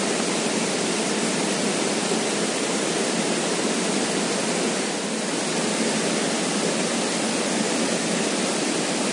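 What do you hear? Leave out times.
Creek water flowing in a steady, even rush.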